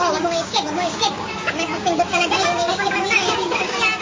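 Continuous chatter of voices with no clear words, some of them high-pitched like children's voices.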